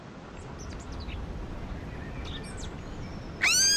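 Outdoor background hiss with a few brief bird chirps. Near the end comes a louder short tone that rises in pitch and then holds.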